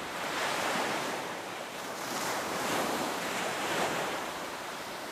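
Ocean surf washing on a shore, a soft steady wash of noise that swells gently twice and eases off near the end.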